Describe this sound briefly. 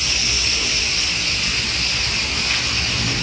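Steady high-pitched background hiss with a faint low hum beneath it, with no distinct knocks or tool strokes.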